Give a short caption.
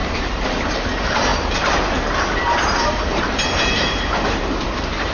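Wamu 80000 two-axle boxcars rolling slowly during shunting, their wheels clacking irregularly over rail joints, some clacks with a brief high metallic ring.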